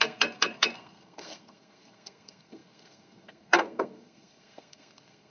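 A hand tool working on car metalwork: a quick run of sharp, ringing metallic clicks, about five a second, through the first second. About two and a half seconds later comes a single louder metal clunk, the loudest sound here.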